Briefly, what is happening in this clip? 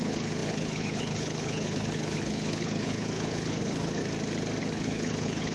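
Small single-cylinder engine of a peque-peque river canoe running steadily at an even, unchanging speed.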